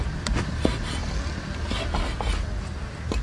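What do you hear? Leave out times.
Brine-soaked pickled mustard greens handled by hand, with wet dripping and splashing of the pickling liquid.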